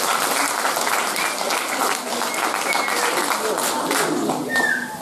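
Audience applauding, a dense patter of many hands clapping that thins out near the end, with a few voices in the hall.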